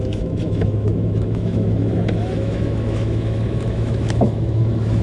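Engine of a small passenger boat running steadily underway, a low even hum with wind and water noise over it.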